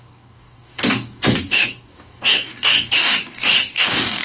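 Ratchet wrench being worked in quick back-and-forth strokes, tightening a sway bar link nut. The ratcheting starts about a second in, runs at about two or three strokes a second, and turns into one longer unbroken run near the end.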